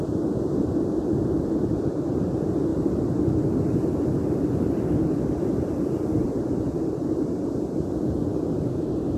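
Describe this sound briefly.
Steady beach ambience: a continuous rushing noise of sea surf and wind, even throughout, with no separate events.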